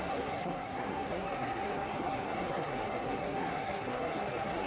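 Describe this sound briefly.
Gear hobbing machine cutting teeth in MC cast-nylon gear blanks: steady machine running with a constant mid-pitched hum over the noise of the cut.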